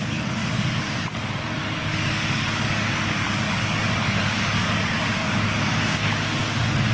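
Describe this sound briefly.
Deutz-Fahr tractor's diesel engine working steadily under load as it pulls a seed drill across a field: a constant low drone.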